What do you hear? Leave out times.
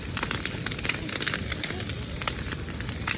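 Brush pile fire burning.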